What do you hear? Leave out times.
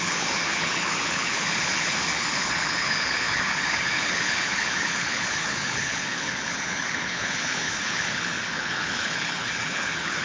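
Ryanair Boeing 737's CFM56 turbofan engines at taxi power: a steady jet whine over a roar. It grows gradually quieter, and the whine drifts slowly lower in pitch as the aircraft rolls slowly onto its stand.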